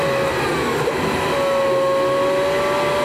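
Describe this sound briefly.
Road vehicle driving on the highway, heard from inside the cab: steady engine and road noise.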